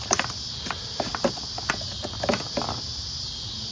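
Scattered light clicks and knocks of gloved hands handling plastic parts at the engine's oil filler, such as the filler cap, over a steady high chirring of crickets.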